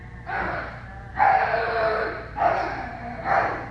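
A person's voice imitating a dog, in four short bursts of wordless noise; the second, starting about one and a half seconds in, is the loudest and longest.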